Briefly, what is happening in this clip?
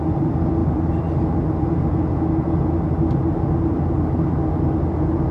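Steady drone inside the cabin of a Boeing 737-800 with CFM56-7B engines: engine and airflow noise with a constant low hum and a few steady tones, unchanging throughout.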